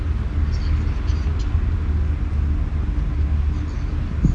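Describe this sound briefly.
Tennis balls struck by racquets and bouncing on the hard court during a rally.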